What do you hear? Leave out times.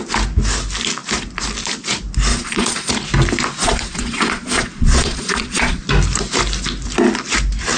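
Hands kneading, stretching and pressing glossy slime, making an irregular run of sticky clicks and small pops with soft squelching thuds.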